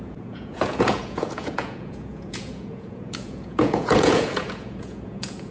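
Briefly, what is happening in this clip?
Handling noise: plastic items such as handheld flashlights being picked up and shuffled in a box on a counter.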